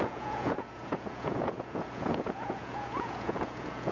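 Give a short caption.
Small fishing boat running under way.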